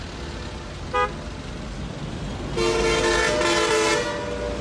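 Road vehicle horn in heavy traffic: a brief toot about a second in, then a longer, louder blast of about a second and a half near the middle, over the steady rumble of truck and bus engines.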